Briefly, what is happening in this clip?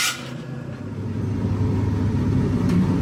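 Heavy steel plates clanking and knocking as they are handled and stacked at a press, with irregular sharp metal strikes over a steady machine hum.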